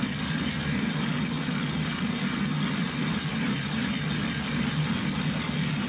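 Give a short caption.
Silicon carbide sharpening stone being slid back and forth on a glass plate over wet, coarse loose grit (about 40 to 50 grit): a loud, continuous gritty grinding of lapping the stone flat.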